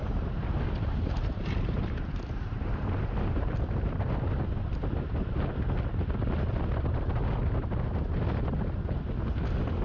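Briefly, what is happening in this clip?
Wind buffeting the microphone of a camera riding on a racing bicycle at speed: a loud, steady rumble, with a few short, sharp clicks scattered through it.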